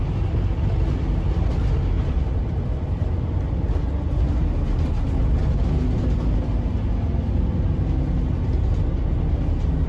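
Scania OmniCity single-deck bus heard from inside the passenger saloon while under way: steady engine drone and road noise, with no marked revving or gear change.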